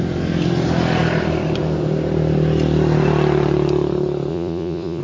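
A motor vehicle driving past, its engine hum growing louder to a peak about two and a half seconds in and then fading away.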